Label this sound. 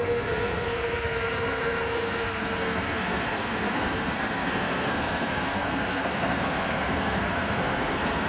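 freight train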